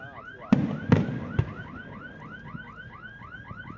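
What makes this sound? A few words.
fireworks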